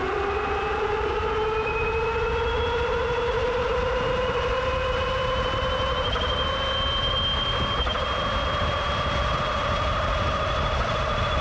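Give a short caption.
The 12 kW hub motor of a 72-volt Stealth Bomber electric bike whines under full throttle.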